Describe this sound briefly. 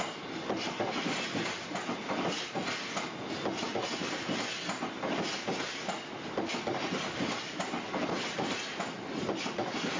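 A freight train of GB Railfreight covered hopper wagons rolling steadily past, its wheels making a continuous dense clatter of clicks over the rail joints.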